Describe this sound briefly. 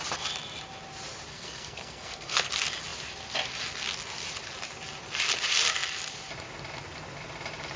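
Food-prep handling noises: stainless steel bowls and utensils knocking and clinking on a wooden table, with crinkling and rustling of packaging, in many short clicks and taps.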